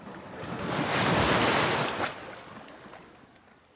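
Ocean surf: a wave washing onto a beach, a rushing noise that swells to a peak about one and a half seconds in and then fades away.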